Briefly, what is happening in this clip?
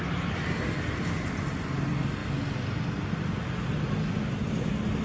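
Steady running of an engine or motor, a low hum under a constant rushing noise.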